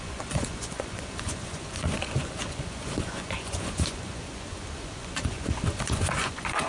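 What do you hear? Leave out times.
A kitten's claws and paws scratching and scrabbling on a corrugated cardboard box as it climbs about inside it, in short scattered bursts.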